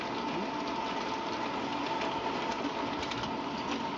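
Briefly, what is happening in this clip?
Continuous peanut fryer running: a steady mechanical drone from its motors and moving stainless-steel mesh conveyor belts.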